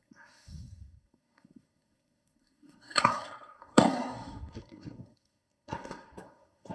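Rusty cast-iron parts of a cane mill clanking as a gear and shaft piece is worked free and lifted off the frame: a faint scrape about half a second in, two sharp metal knocks with a short ring in the middle, the second the loudest, then a few lighter clinks near the end.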